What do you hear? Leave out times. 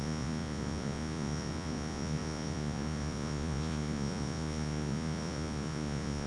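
Steady cabin drone of an ATR 72-600's twin Pratt & Whitney PW127M turboprops and propellers, heard from inside the cockpit during approach. The noise is deep and even, with a thin steady high whine above it.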